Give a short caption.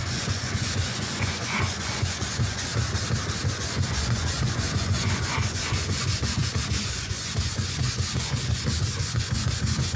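Wet sanding by hand: 1500-grit sandpaper on a hand sanding block rubbed back and forth over single-stage car paint, in a steady run of quick strokes. It is the blocking stage that flattens runs and sags in the paint before buffing.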